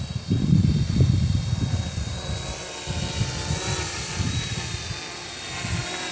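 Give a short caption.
F450 quadcopter drone's four brushless motors and propellers whining steadily in flight, over an uneven, gusty low rumble.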